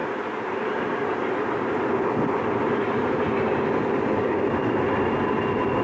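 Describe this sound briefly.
Double-stack container cars of a freight train rolling past: a steady rumble of wheels on rail, with a thin steady whine running through it and a few sharp knocks.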